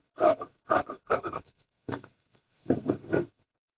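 Tailor's scissors snipping through blouse cloth: a run of about nine short cuts, roughly two a second, with a brief pause a little after two seconds in.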